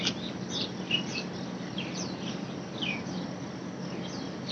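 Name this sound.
birds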